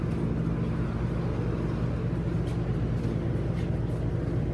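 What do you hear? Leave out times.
Big fan running.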